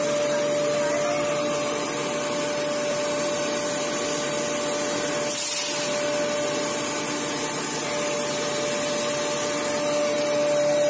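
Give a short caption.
Automatic dry ginger grinding plant running steadily.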